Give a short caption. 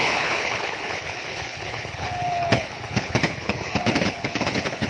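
Fireworks display: a dense crackling hiss of bursting shells.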